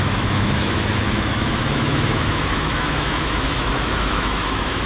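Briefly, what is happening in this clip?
Steady street traffic noise.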